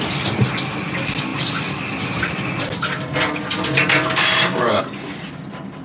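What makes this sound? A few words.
faucet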